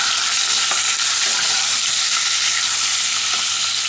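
Fish heads frying in hot mustard oil in a kadai, sizzling steadily, with light scrapes of a spatula turning them.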